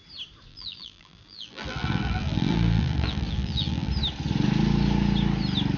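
A motorcycle engine starts suddenly about a second in and then runs steadily, dipping briefly and picking up again. A small bird chirps repeatedly throughout.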